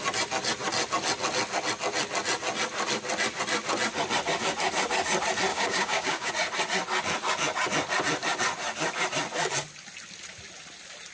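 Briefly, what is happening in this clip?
Hand saw cutting through green bamboo poles with quick back-and-forth strokes. It comes in bouts: a long one, a short pause, a louder one.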